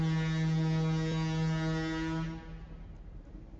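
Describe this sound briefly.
Diesel locomotive air horn on the Nebraska Zephyr streamliner sounding the grade-crossing signal: two long blasts, a short one and a final long one, each a loud chord of several tones. Between the blasts the low rumble of the wooden interurban cars rolling slowly past is heard.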